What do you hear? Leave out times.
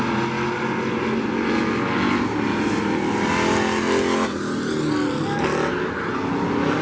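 Several pickup race trucks' engines running hard in a race, overlapping, their pitch rising and falling as they rev through the turns and pass.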